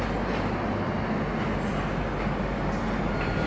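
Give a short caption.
Steady low rumble of street traffic, a heavy vehicle's engine humming close by.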